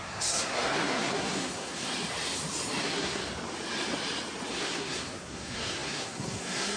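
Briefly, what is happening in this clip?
Loco-hauled passenger train of blue-and-white coaches passing close by: wheels click in a steady rhythm over rail joints, with brief high wheel squeals.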